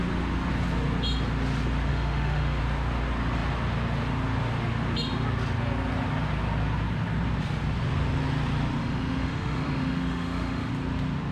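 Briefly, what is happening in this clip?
Busy market-street ambience: a steady low motor hum from motorbike traffic, with people's voices in the background.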